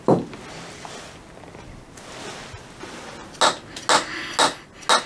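A single sharp metallic ping with a short ring, then from about three and a half seconds in, a row of evenly spaced sharp taps on metal, about two a second.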